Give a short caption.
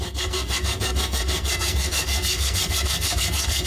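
Hand hacksaw cutting through a steel bar clamped in a bench vise.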